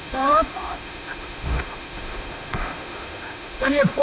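Short snatches of people's voices calling out on a raft drifting on calm river water, with one sharp knock about three-quarters of the way through.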